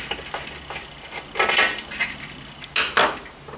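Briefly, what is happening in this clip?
Scattered metallic clicks, scrapes and light clatter of a screwdriver backing out the single screw that holds the ballast in a fluorescent shop light's sheet-metal housing, with a few sharper knocks as the tool and parts are handled.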